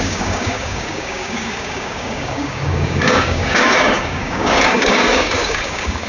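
High-reach demolition excavator breaking concrete off an apartment block with its hydraulic jaws, with chunks of concrete crashing down in two bursts about two and a half and four and a half seconds in, over a steady low rumble.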